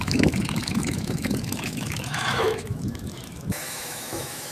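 Stream of water pouring and splashing into a metal dog bowl, filling it. About three and a half seconds in it cuts off suddenly, leaving a faint steady hiss.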